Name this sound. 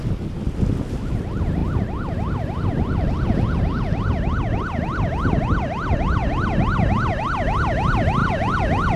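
siren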